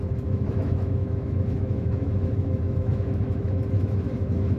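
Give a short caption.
Diesel locomotive running at speed, heard from the cab: a loud, steady rumble of engine and wheels on the rails.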